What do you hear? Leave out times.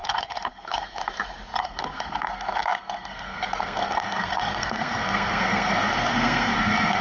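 Skis scraping and chattering over hard-packed snow on a downhill run, with wind rushing over the microphone.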